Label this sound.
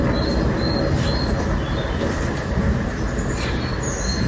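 chirping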